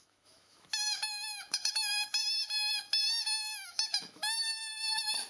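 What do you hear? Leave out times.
Squeaky toy ball squeaking again and again as a puppy chews it.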